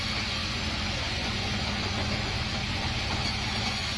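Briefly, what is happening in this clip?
Band sawmill running steadily, its motor humming with the blade ripping lengthwise through a beam of kapok (randu) wood. The sound stays even throughout, with no pause or change.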